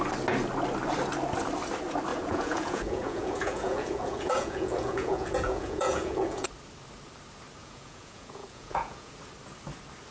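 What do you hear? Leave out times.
Wooden spoon stirring in a large aluminium pot of boiling liquid, with bubbling and sharp knocks of the spoon against the pot.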